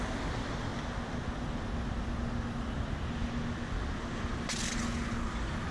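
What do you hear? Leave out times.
Steady city street noise, a low rumble and hiss, with a faint steady hum.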